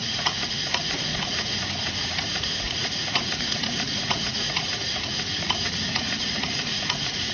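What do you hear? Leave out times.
Stuart 'James Coombes' model steam table engine running steadily on live steam, its valve gear and exhaust giving a fast, even ticking beat over a constant hiss of steam escaping from its many leaks.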